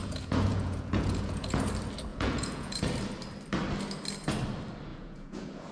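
A regular series of thumps, about three every two seconds, growing fainter near the end.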